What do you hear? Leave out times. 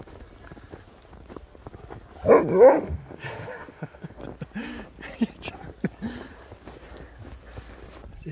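A husky making its talking vocalisations.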